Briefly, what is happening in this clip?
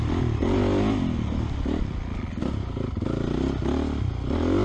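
Honda 450 single-cylinder four-stroke motocross engine under race throttle, its pitch climbing and falling again and again as it is revved out and backed off through corners and down the straights. There are short throttle cuts several times along the way.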